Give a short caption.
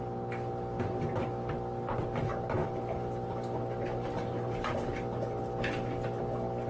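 Sunbeam humidifier running with a steady fan hum, with scattered small clicks over it.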